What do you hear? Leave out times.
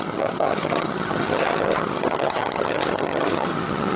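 Clear plastic takeout clamshell being pressed shut and handled.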